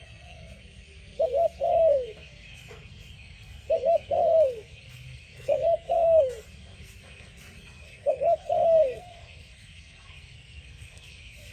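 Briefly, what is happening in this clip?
Spotted dove cooing.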